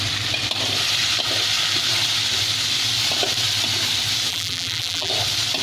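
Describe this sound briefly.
Long beans and chicken sizzling in hot oil in a metal wok, with a slotted metal spatula scraping and knocking against the pan over and over as they are stir-fried.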